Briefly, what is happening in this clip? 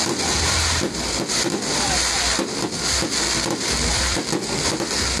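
Fireworks crackling and popping in quick, irregular succession as sparks rise and small shells burst, with a few low thuds among them.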